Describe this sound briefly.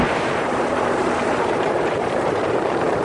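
Open-headered, supercharged V8 speedboat engine running hard at speed, with wind and water rush.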